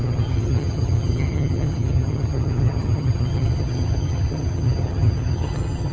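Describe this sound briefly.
Inside an R142 subway car running at speed: a steady low rumble of wheels on the rails.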